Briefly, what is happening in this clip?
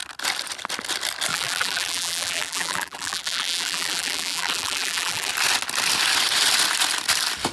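Baking parchment paper crinkling and rustling as it is folded and pressed around a whole chicken.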